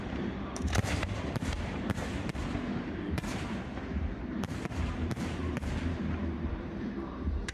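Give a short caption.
Fireworks display: a dense, continuous crackle and popping of aerial shells and crackling stars bursting one after another.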